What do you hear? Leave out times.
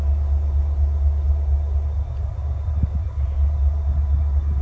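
Norfolk Southern EMD SD70ACe diesel-electric locomotive idling: a steady low rumble from its two-stroke V16 diesel engine.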